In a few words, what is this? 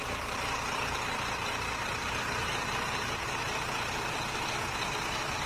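bus engine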